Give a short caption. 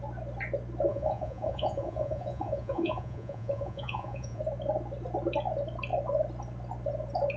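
Continuous bubbling and trickling of aquarium water, with scattered small drips, over a steady low hum from the tank's pump.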